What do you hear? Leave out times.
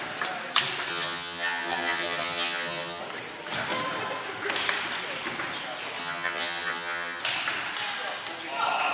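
Table tennis balls clicking off bats and the table in rallies.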